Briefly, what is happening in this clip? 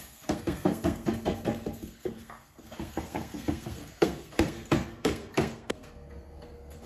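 Dry cat litter poured from its bag into a plastic litter tray, a grainy rushing hiss in long pours. Later comes a quick run of knocks and rattles as the bag and tray are handled.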